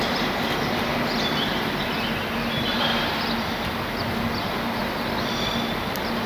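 A distant train approaching slowly through a railway station: a steady rumble with a low hum, and a few faint high chirps.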